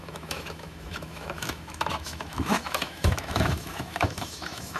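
Hands working at a UPS battery compartment, trying to free the stuck battery: scattered small clicks, scrapes and knocks on the casing, with a sharper knock about three seconds in.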